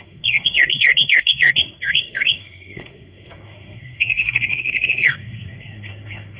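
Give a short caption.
Common iora (cipoh) calling in bouts.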